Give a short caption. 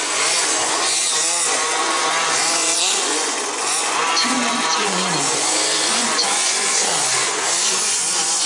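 Several radio-controlled 2WD racing buggies' motors whining, their pitch rising and falling over and over as the cars accelerate, brake and jump around the dirt track.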